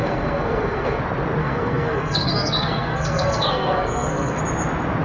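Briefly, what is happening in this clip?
European robin singing short phrases of thin, high notes.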